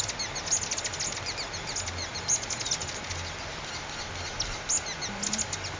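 Male Peruvian Sheartail hummingbird in its shuttle display, giving faint, high, thin chirping notes in short quick clusters several times.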